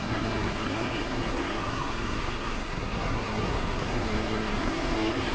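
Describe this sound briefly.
Shelled corn hissing as it pours from a John Deere combine's unloading auger into a grain wagon, over the combine's engine.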